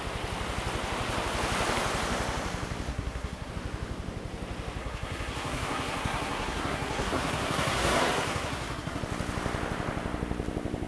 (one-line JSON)
{"title": "Chenggong Township, Taiwan - Sound of the waves", "date": "2014-09-08 10:04:00", "description": "Sound of the waves\nZoom H2n MS +XY", "latitude": "23.13", "longitude": "121.40", "altitude": "1", "timezone": "Asia/Taipei"}